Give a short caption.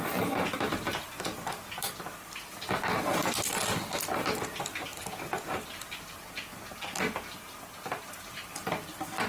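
Plastic K'nex rods and connectors being handled and snapped together, giving scattered light clicks and rattles.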